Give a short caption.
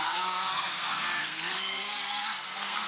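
Several nitro RC off-road buggies' small two-stroke glow engines screaming together, each pitch rising and falling over and over as the cars accelerate and brake around the track.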